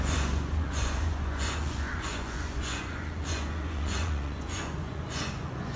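A man breathing out hard in short, forceful puffs, about ten of them at an even pace, each exhalation timed to a swing of his arms in a warm-up exercise. A steady low rumble runs underneath.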